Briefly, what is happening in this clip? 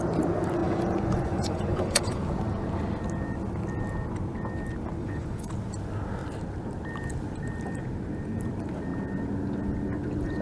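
Steady low noise of a small fishing boat on open water.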